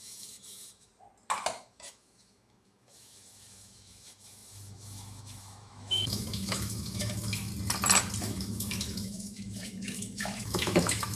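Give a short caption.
Tap water running into a stainless steel sink while utensils are washed by hand, with knocks and clinks as they are handled.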